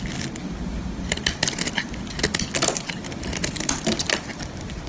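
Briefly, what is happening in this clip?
Snap-off utility knife blade cutting into bars of dry soap: faint, irregular crisp cracks and crackles as flakes and curls break away under the blade.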